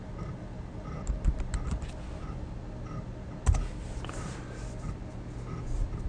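MacBook Pro keyboard being typed on: a few short runs of keystrokes, with one sharper, louder click about three and a half seconds in.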